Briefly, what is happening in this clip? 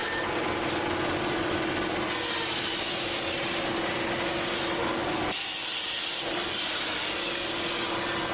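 Cylinder stave saw, a drum-shaped barrel saw, cutting curved staves from a spruce block. A continuous loud sawing rasp runs over a steady machine hum.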